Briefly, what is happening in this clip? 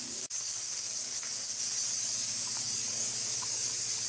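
Forest ambience: a steady high insect buzz with a fine rapid pulse over a low steady hum, with a few faint short chirps.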